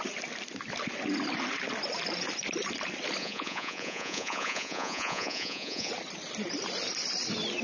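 Shallow water lapping and sloshing against a wooden boat's hull and a wader's legs as the boat is handled at the shore, with scattered small knocks.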